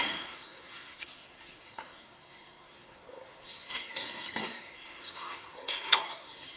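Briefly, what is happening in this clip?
Irregular metal taps, knocks and clinks of hand tools on a front steering knuckle as the wheel-speed sensor is worked loose.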